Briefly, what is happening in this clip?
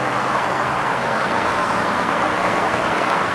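Small waves lapping gently at the lake's edge: a steady soft wash of water with a few faint ticks and splashes.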